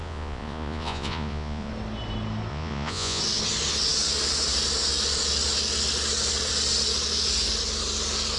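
Self-service car wash foam lance spraying, starting suddenly about three seconds in as a loud, steady hiss of pressurised foam and water. Before it, a low steady hum and a few light clicks.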